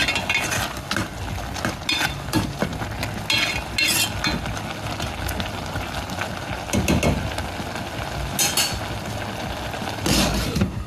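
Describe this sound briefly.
Steel ladle stirring chopped greens simmering in a stainless steel pot, with repeated clinks and scrapes of metal on metal. A glass pot lid is lifted off and later set back on.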